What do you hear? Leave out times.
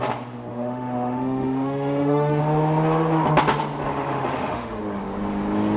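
Very loud 2017 Honda Civic Si 1.5-litre turbocharged four-cylinder with catless downpipe and muffler delete, accelerating hard through the gears, heard from inside the cabin. The engine note rises in pitch several times.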